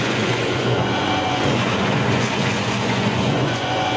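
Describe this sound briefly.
EBA 5141 heavy-duty P5 security paper shredder running under load, cutting through stacks of A4 sheets fed in one batch after another.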